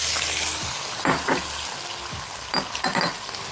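Raw julienned chicken breast sizzling as it drops into hot butter and oil, the sizzle dying down after about a second. A few sharp clinks and knocks follow from the glass bowl and spatula.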